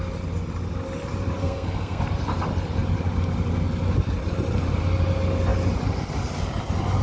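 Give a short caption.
SANY SY215C hydraulic excavator's diesel engine running, its note rising and falling as it digs and swings, with scattered knocks and clatters from the bucket working the soil.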